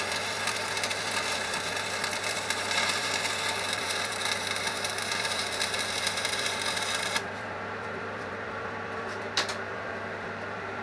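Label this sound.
metalworking tool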